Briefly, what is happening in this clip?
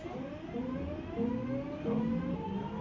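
Class 323 electric multiple unit pulling away: its GTO inverter and traction motors whine in a series of rising tones that step up in pitch again and again as the train gathers speed.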